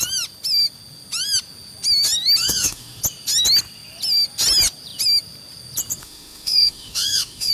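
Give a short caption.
Brown-throated sunbird lure calls.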